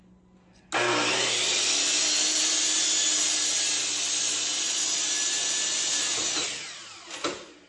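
Electric miter saw starting suddenly about a second in and running at full speed as its blade cuts through a wooden post. It is switched off and winds down with falling pitch, ending in one sharp knock.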